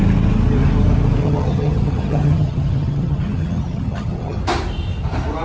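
Low, steady motor-vehicle engine and traffic rumble that slowly fades, with one sharp click about four and a half seconds in.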